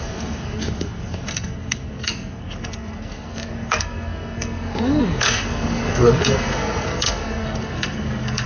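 A used Honda motorcycle engine is being worked by hand to check its gearbox. There are scattered sharp metallic clicks and clunks, about one a second, as the gears are shifted and the sprocket is turned. Underneath runs a steady low background hum.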